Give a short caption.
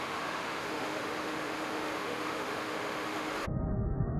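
Small gasoline engine running steadily on its gasoline baseline, its note shifting slightly in pitch a couple of times.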